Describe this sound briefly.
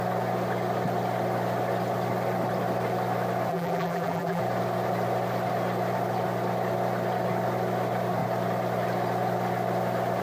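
Aquarium pump motor humming steadily: a low electrical hum with a fainter higher tone over it, unchanging throughout.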